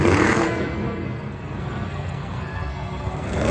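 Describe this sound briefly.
Earthshaker monster truck's supercharged V8 engine running at high revs as the truck balances upright on two wheels.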